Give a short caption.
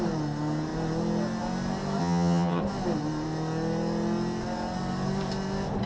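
Rally car engine heard from inside the cabin at stage pace, revving up and dropping back again and again through gear changes and braking, over tyre and road noise. A few sharp knocks come through late on.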